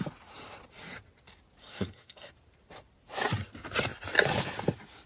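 Folded book-page paper rustling and crinkling as a concertina-folded paper journal is flexed and pressed by hand, with crisp crackles at the creases, busier in the second half.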